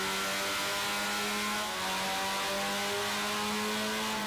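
Mazda Miata four-cylinder engine with an Eaton M45 supercharger at full throttle on a chassis dyno, loud, its revs climbing steadily through the pull.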